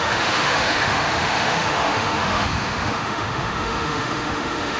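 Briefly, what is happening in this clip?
Ford pickup truck driving slowly past close by.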